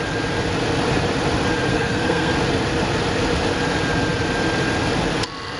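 Car engine running with the A/C on: a steady mechanical hum from the engine bay, with a short click and a small drop in level near the end. The A/C compressor is cycling on and off rapidly, which can indicate an improper refrigerant charge such as low R-134a.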